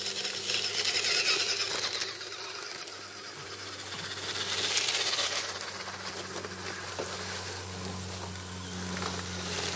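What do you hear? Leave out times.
Several 1:10 scale RC crawler trucks crawling over roots and dry leaf litter: a steady low hum of their electric motors and gearboxes.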